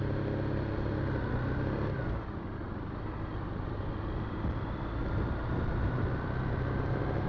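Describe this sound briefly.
A 2010 Triumph Bonneville T100's 865 cc air-cooled parallel-twin engine idling steadily in stopped traffic.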